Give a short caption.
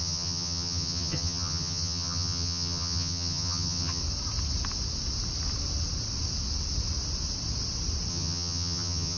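Chorus of night insects, a continuous high shrill that holds steady throughout, over a low steady rumble.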